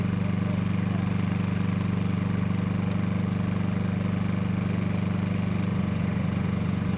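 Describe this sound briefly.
Dando Terrier drilling rig's engine running steadily.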